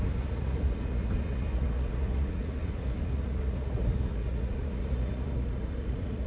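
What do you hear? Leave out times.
Porsche sports car cruising at steady highway speed, heard from inside the cabin: a steady low engine drone mixed with tyre and road noise.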